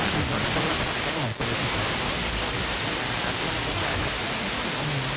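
FM radio receiver hissing with static while it is stepped across the band, a weak distant station faintly wavering under the noise. A click at the start and a brief dropout about a second in come as the tuning changes.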